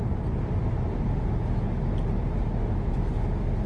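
Steady airliner cabin noise in flight: an even low rumble of engines and airflow.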